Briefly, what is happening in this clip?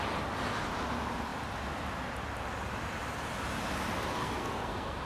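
Road traffic: a steady hiss of passing cars with a low rumble underneath, swelling and easing in slow waves as vehicles go by.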